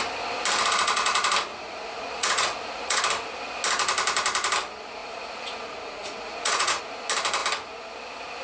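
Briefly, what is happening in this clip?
The starter circuit chattering.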